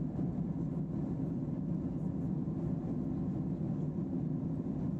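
Steady low drone of an airliner in flight, heard from inside the passenger cabin: engine and airflow noise with no changes.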